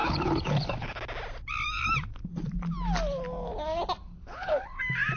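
A baby's wordless vocal sounds: a run of short giggles, coos and wavering whimpers that glide up and down in pitch, with a low steady hum underneath in the second half.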